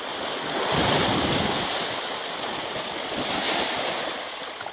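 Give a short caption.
Small sea waves washing against a rocky shore.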